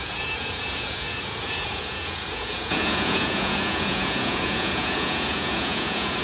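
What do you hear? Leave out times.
BR Standard Class 4MT tank engine 80078 passing over a level crossing with its carriages.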